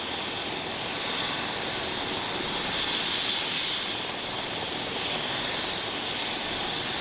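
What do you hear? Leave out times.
Airbus H135 (EC135) twin-turbine air-ambulance helicopter running on the ground with its rotor turning.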